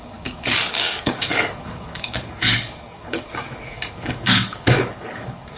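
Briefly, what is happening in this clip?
Plastic K'nex rods and connectors snapping together.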